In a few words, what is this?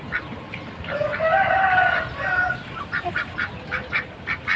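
duck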